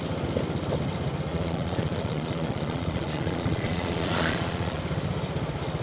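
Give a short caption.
Small motorcycle engine running steadily while riding.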